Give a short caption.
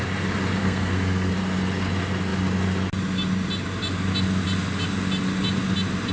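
Kubota rice combine harvester's diesel engine running steadily as the machine harvests.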